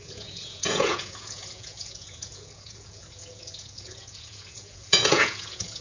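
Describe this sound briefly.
Chicken curry being ladled from the pot into a ceramic bowl.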